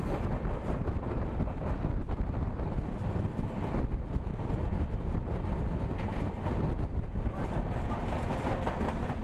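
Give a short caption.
A moving passenger train's wheels running on the track, with a steady clickety-clack and rushing air on the microphone.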